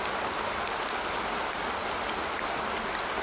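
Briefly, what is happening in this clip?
Steady hiss of water noise, rain-like, with scattered faint ticks.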